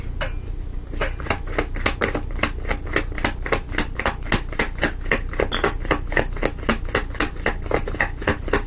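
A deck of tarot cards being shuffled by hand: a quick, steady run of card clicks, about five a second, starting about a second in.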